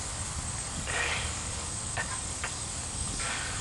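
A cat licking water from the sports-cap spout of a plastic water bottle: a few sharp clicks from tongue and spout in the middle, with two short hissing bursts, one about a second in and one near the end.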